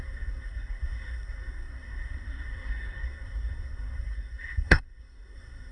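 Wind buffeting a camera microphone during a parasail flight, a steady low rumble. About four and a half seconds in there is one sharp knock, likely on the camera housing, and the wind noise is lower after it.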